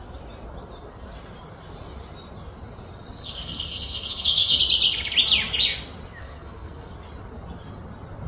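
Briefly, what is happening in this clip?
Wild birds calling.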